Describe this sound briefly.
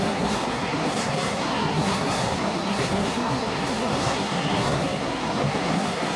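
Long container freight train passing at speed, its wagon wheels clattering over the rail joints in a steady run of clickety-clack.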